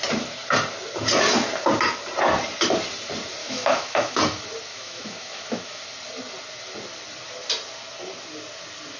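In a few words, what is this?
stirring spoon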